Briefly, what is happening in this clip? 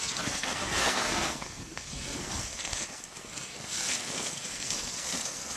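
Skis hissing through deep powder snow while skiing downhill, with wind rushing over the microphone; the rush swells and fades several times.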